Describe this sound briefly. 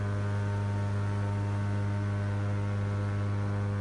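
Airboat's engine and large pusher propeller running at a steady cruising speed: a loud, constant drone with a deep fundamental that holds one pitch throughout.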